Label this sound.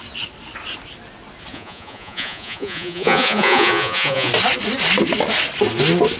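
skin scraping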